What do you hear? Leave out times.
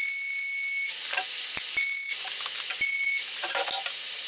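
MIG welding arc on steel box section, a dense crackling hiss that stops and restarts several times as welds are laid, with a few sharper knocks in between.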